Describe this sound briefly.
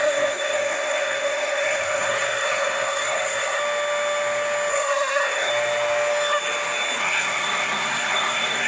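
Dirt Devil Simpli Stick stick vacuum running steadily while being pushed over the floor: a constant motor whine over rushing suction air.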